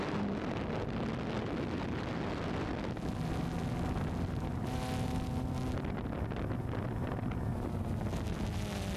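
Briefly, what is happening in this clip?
DJI Phantom 2 quadcopter's electric motors and propellers buzzing, heard from the camera mounted on the drone, with wind on the microphone. The pitch steps up and down as motor speeds change.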